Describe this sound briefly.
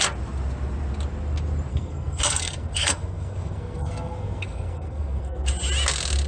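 Cordless impact wrench and loose bolts and sockets under a van's transmission pan.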